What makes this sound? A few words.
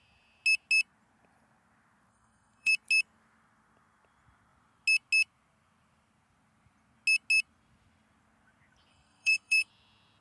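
drone controller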